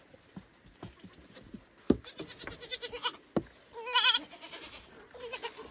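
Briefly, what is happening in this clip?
Baby goat bleating, several calls for its mother.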